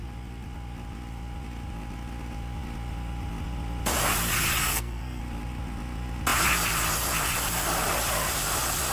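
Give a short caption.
Pressure-washer jet hissing steadily as it sprays onto a garden-tractor frame and tyres.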